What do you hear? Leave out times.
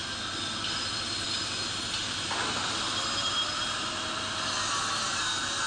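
Steady industrial machinery noise in a pipe-fabrication shop: a loud, even hiss that runs without a break.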